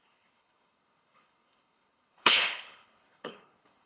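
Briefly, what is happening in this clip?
Hammer blows on a steel ball punch, sinking a copper disc into a steel dishing block to dish a bowl.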